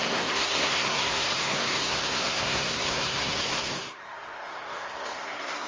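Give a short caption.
Turkey-fryer oil fire: hot cooking oil boiling over onto the lit gas burner after a frozen turkey is lowered in, burning with a steady hissing, crackling noise.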